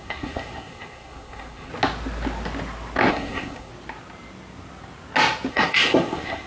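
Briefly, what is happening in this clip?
Small flathead screwdriver prying at the plastic snap catches of an Arno Fan 12 desk fan's rear motor cover.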